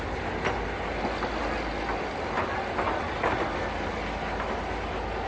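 Steady low rumble of a passenger river boat's engine underway, with occasional sharp knocks.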